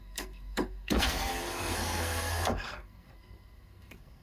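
Peugeot 508's electric window regulator motor driving the door glass along its track for about a second and a half, starting with a sharp knock and stopping with a click, after two light clicks. The door trim panel is off, so the mechanism is exposed. The freshly repaired regulator runs normally.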